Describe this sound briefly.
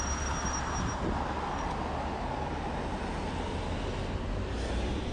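Kaabo Wolf King GT electric scooter on the move: steady wind and road noise.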